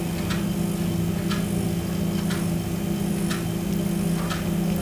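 A steady low hum with a faint, regular tick about once a second.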